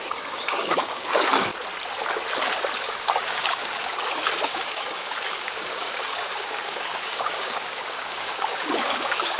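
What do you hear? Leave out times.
Shallow stream running over rocks: a faint, steady trickle of water.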